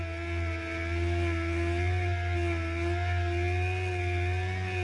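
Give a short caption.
Formula One car's engine held at high revs while its rear tyres spin against a pull. The pitch wavers up and down, with abrupt jumps where the shots change.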